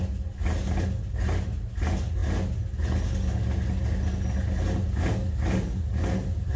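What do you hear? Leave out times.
1970 Chevelle's engine running just after a cold start, inside a closed garage.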